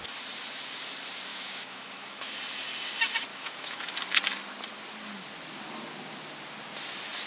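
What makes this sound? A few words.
airbrush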